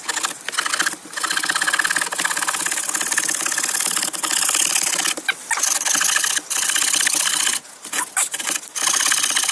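Small Victorinox pocket-knife saw blade cutting through a thin log: a fast, dry rasping that runs on, with a few short breaks.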